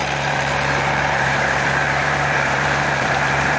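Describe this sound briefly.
Pompong (small wooden motorboat) engine running steadily at speed, with water rushing in its wake.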